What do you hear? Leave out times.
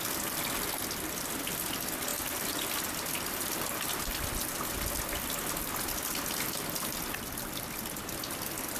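Floodwater rushing and pouring, a steady hissing wash of water.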